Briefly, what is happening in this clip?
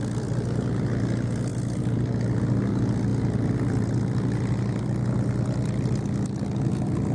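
Piston-engined warbird propeller engines droning steadily.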